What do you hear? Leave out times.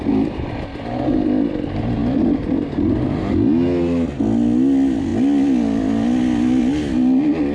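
Dirt bike engine running under constantly changing throttle, its pitch rising and falling again and again as it is ridden.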